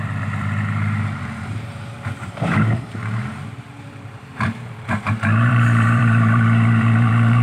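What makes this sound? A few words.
truck engine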